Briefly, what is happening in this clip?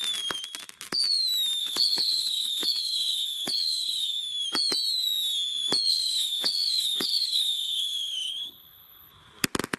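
Lidl 'Matrix' consumer firework battery firing: dense crackling from the shots and crackling stars.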